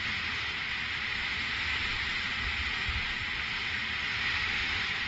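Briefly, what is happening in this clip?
Steady rolling hiss of a mountain bike descending a trail, picked up by a helmet-mounted camera, with a scatter of dull knocks as it jolts over bumps.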